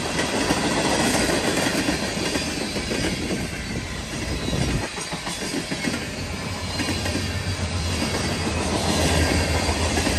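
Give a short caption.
Mixed freight train cars rolling past at speed: covered hoppers, tank cars and boxcars. A steady rumble of steel wheels on rail.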